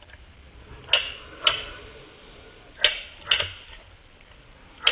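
Wind-up pinwheel fan pen being wound by hand: five sharp, ringing plastic clicks from its winding mechanism, mostly in pairs about half a second apart.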